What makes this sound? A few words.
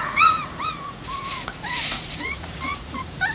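puppy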